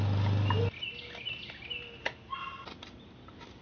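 A steady low engine hum that cuts off abruptly about a second in. After it come short bird chirps and scattered sharp clicks of a knife cutting into the wooden spoon.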